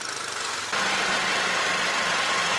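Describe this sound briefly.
Homemade SM-002 snowmobile's 20 hp Lifan engine running steadily under load in deep loose snow, loud from on board.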